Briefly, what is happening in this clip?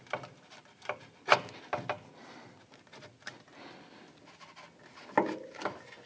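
Stainless steel muffler of a Trask 2-into-1 exhaust being worked onto its head pipe by hand: scattered light clicks, knocks and metal-on-metal scraping.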